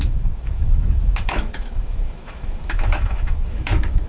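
Scattered sharp clicks and taps, about six in all, as push-on wire connectors are worked off small parts inside an opened microwave oven's sheet-metal housing, over a steady low rumble.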